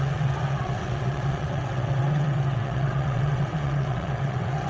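A steady low mechanical hum, like a motor or engine running at idle.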